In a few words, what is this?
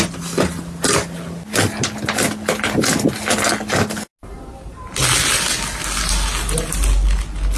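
slime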